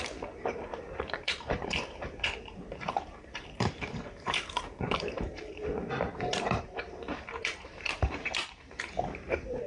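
Close-miked eating: chewing and lip smacks in quick, irregular sharp clicks, with a whole curried chicken being pulled apart by hand.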